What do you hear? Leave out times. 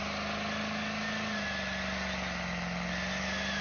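Ford Super Duty pickup's engine held at high revs through a long burnout.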